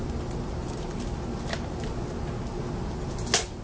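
Handling of plastic DVD cases: a few faint clicks, then one sharper tap of a case about three and a half seconds in, over a low steady room hum.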